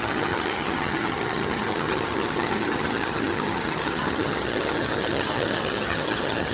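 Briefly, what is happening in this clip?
Shallow muddy stream flowing steadily, water running over rocks.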